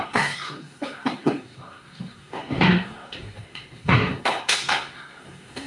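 Kitchen clatter of pans and tins being handled and set down on the counter and stove: a quick run of knocks at first, a louder clunk about two and a half seconds in, and another few knocks around three and a half to four and a half seconds in.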